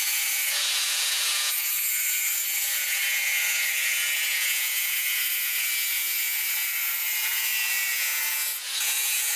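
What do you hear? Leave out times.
Angle grinder with a thin abrasive cut-off disc cutting through steel.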